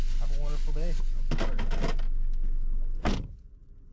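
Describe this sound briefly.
Grocery bags being loaded onto a car's back seat through an open rear door.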